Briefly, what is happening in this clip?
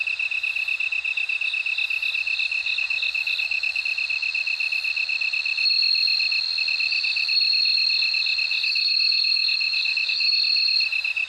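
Crickets singing, bell crickets among them.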